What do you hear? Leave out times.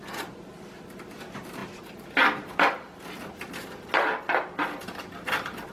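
PCIe power cables and their plastic connectors handled inside a PC case: irregular clicks, taps and short rustles as the cable is routed to a graphics card.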